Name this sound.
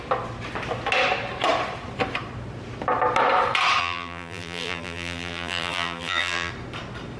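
dishes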